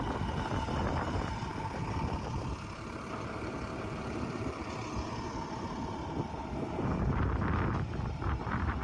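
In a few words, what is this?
truck engine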